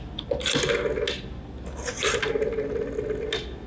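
Hand handling the plastic handset of a black rotary desk telephone as it rests in its cradle: several sharp, irregular clicks and knocks, with a faint hum coming and going underneath.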